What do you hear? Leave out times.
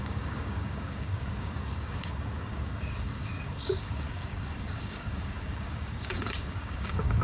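Campfire crackling with scattered sharp pops and clicks over a faint outdoor background.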